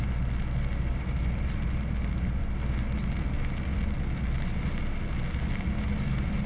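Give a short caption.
A car driving steadily on a wet road, heard from inside the cabin: an even rumble of engine and tyre noise.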